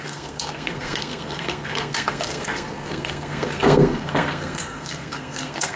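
Close-up eating sounds: crisp fried spiral potato being bitten and chewed, with light clicks and rattles of wooden skewers and foil plates. A louder knock comes about four seconds in and another near the end.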